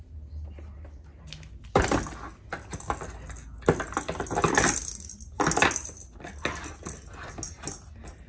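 A cat pawing and scratching at a cardboard cat house, giving uneven bouts of scraping and clattering from about one and a half seconds in.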